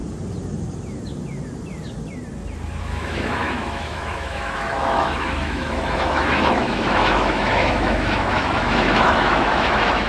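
US Coast Guard MH-65 Dolphin helicopter flying over, its rotor and engine noise swelling louder from about three seconds in. A bird chirps a few times before the helicopter noise builds.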